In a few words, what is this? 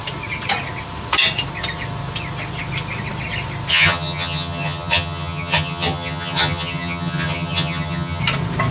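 hand tool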